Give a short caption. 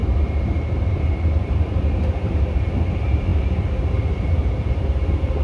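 Steady low rumble with a faint high whine from the running machinery of an underground station concourse: the escalator drive and the ventilation air.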